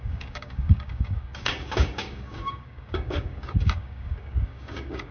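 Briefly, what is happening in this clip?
Irregular knocks, clicks and scrapes as a replacement attic exhaust fan motor is handled and worked into the sheet-metal fan's hub and housing, with a low steady hum underneath.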